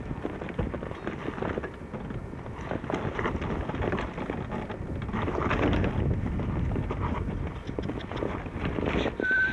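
A hang glider pilot's boots stepping and scuffing on stony gravel ground, with wind on the microphone. A brief high tone sounds near the end.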